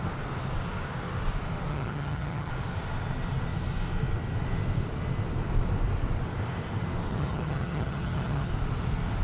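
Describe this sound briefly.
Steady jet airliner noise across an airport apron: a continuous low rumble with a thin, steady high whine over it.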